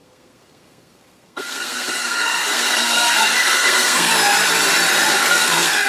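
Corded Skil circular saw cutting lengthwise through a wooden stair tread to trim off its bullnose, the motor's steady whine mixed with the blade's rasp in the wood. It comes in suddenly about a second in, already cutting.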